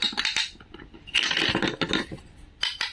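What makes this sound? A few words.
toy cutting set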